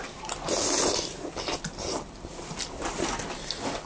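Close-up eating sounds of a person slurping and chewing noodles, with soft mouth clicks. The loudest stretch, a short hissy slurp-like sound, comes about a second in.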